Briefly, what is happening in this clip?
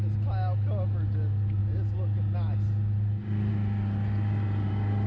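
Yamaha 90 hp outboard motor running steadily with the boat under way: a constant low drone.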